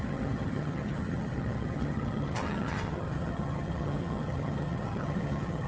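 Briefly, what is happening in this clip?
Mysore bonda balls deep-frying in a large iron kadai of hot oil: a steady sizzle over a constant low rumble.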